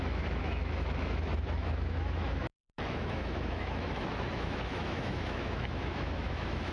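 Wind buffeting the microphone with a heavy low rumble, over a steady wash of city street noise. The sound cuts out completely for a moment about two and a half seconds in.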